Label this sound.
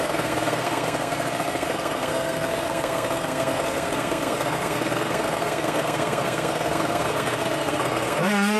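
motorcycle engine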